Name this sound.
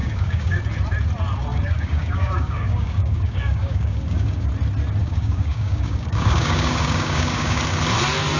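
race car engine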